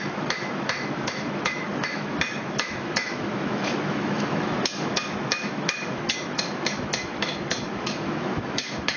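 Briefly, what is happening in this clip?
Hand hammer striking red-hot W2 carbon steel on a steel anvil, forging a chef knife blade.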